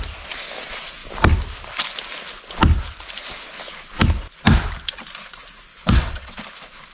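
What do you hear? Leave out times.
Wood being chopped with a blade.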